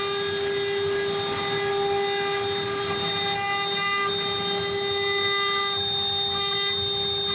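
Two CNC router spindles running at high speed with a steady high-pitched whine, carving a relief into a board, with rougher cutting noise beneath.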